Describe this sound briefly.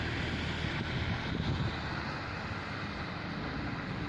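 Muddy floodwater rushing past in a steady, loud wash.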